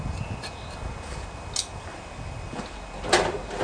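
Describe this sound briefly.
Flat metal gasket scraper scraping old gasket material off the aluminium crankcase flange of a Briggs & Stratton OHV Intek engine, in short scrapes and clicks.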